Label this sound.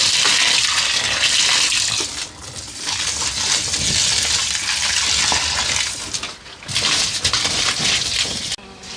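water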